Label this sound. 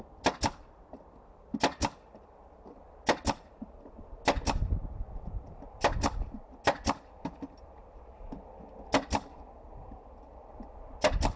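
nail gun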